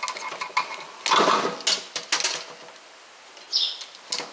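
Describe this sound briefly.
Ideal Kinetic Reflex T-stripper pliers clicking and snipping as they strip the insulation off the ends of 14-gauge copper wire: clusters of small sharp clicks.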